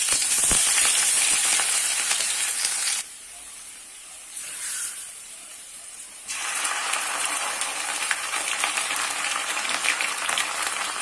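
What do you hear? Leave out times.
Sliced onions and spices sizzling in hot oil in a metal karahi, stirred with a spatula.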